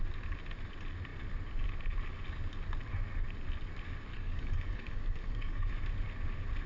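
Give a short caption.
Mountain bike riding over a rough dirt trail: a constant low rumble from the tyres and wind buffeting the microphone, with frequent small rattles and clicks from the bike.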